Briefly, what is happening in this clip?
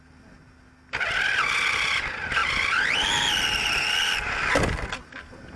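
Radio-controlled racing saloon car's motor and drivetrain whining as the car drives. The pitch rises and falls with its speed.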